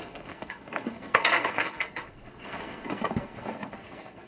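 Dry Cinnamon Toast Crunch Blasted Shreds cereal poured from the box into a bowl, the pieces rattling in in several spurts, the loudest about one and a half seconds in.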